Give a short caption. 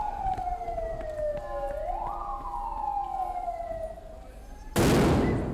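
Police vehicle siren wailing.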